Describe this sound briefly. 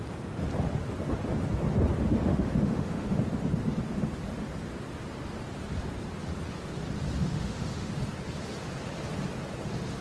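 Thunder rolling over steady rain during a thunderstorm.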